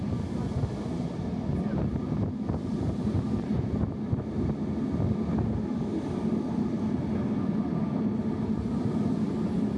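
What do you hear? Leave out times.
Electric tram running along its rails, heard from on board: a steady rumble of wheels on track with a low hum.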